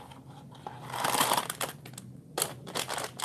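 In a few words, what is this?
plastic bag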